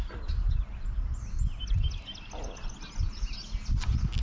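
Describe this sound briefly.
Wind gusting on the microphone, with small birds chirping in the background and a few sharp clicks.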